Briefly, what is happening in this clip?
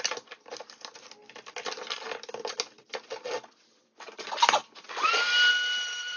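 Rusty metal and plastic parts of a 1970s Tonka cement mixer toy being handled and pulled apart: scrapes, clicks and knocks.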